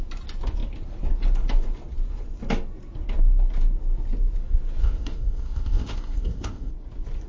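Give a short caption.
Scattered light clicks, taps and rustles of hands feeding a power cable through a PC case.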